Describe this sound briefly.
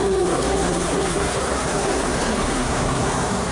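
Mustard gravy boiling on high heat in a frying pan, a steady bubbling, spattering hiss, as pieces of fish are laid into it.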